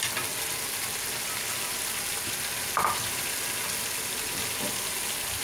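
Höşmerim mixture of curd cheese, sugar, semolina and butter sizzling in a non-stick frying pan with a steady hiss, at a good boil. A small click comes under half a second in and a sharper double clink of cookware on the stove comes about three seconds in. Near the end a silicone spatula starts scraping and stirring through the mixture.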